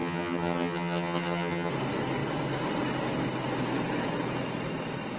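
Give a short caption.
BMPT-72 Terminator tracked armoured vehicle, built on a T-72 tank chassis, driving past on a paved road.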